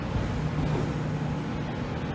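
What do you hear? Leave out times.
Steady low rumble and hum of a moving road vehicle heard from inside the cabin.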